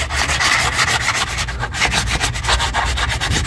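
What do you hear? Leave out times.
Emery paper rubbed by hand in quick repeated strokes over the oily mounting face of a Toyota Land Cruiser 90-series differential housing. This cleans the face so the new diff lock actuator will seal.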